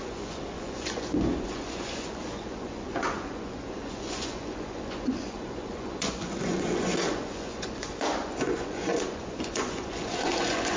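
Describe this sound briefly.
Cardboard laptop box being handled and opened by hand: scattered taps and knocks on the cardboard.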